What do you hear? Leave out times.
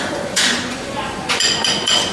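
Dishes and metal serving utensils clinking at a buffet counter.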